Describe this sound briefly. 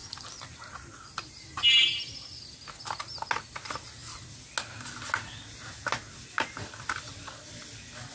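Scattered light clicks and knocks of hard plastic toy car parts being handled and pressed together, as a toy police car's body is fitted onto its chassis.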